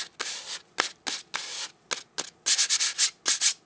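Sandpaper rubbed back and forth on a small wooden block, a series of raspy scraping strokes: a few longer, slower strokes at first, then quicker, shorter and louder ones in the second half.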